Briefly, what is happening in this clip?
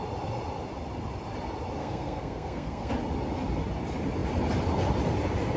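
Freight train of container flatcars passing at speed: a steady rumble of wheels on rail.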